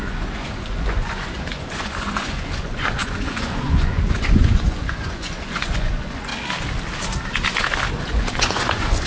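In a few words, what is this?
footsteps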